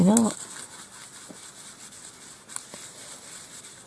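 A woman's brief wordless hum, a pitch that dips and rises, in the first half second. Then only faint soft scrapes and a light tap as a fan brush is worked in white acrylic paint on a palette.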